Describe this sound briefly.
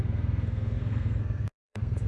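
An engine running steadily with a low, even drone.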